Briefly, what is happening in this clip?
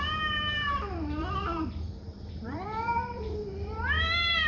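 Domestic cats caterwauling in a territorial standoff: long, wavering yowls, a shorter one after the first.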